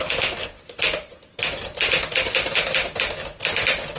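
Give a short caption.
1951 Smith-Corona 5S Silent portable typewriter being typed on: a rapid clatter of keystrokes, with a few short breaks in the typing.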